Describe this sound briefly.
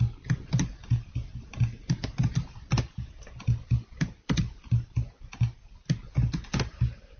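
Typing on a computer keyboard: a quick, irregular run of keystrokes as names and values are entered into spreadsheet cells.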